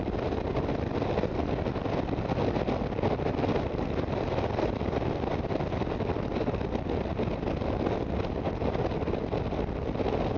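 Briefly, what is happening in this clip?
Steady wind rush on the microphone with road and engine noise from an Aprilia Sportcity Cube 250 scooter under way.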